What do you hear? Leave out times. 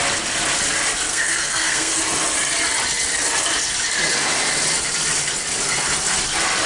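Water running from a kitchen sink sprayer into a stainless steel sink while a long bristle brush scrubs the bore of a freshly machined two-stroke cylinder. The water makes a steady rush that swells and dips as the brush and part move through the stream.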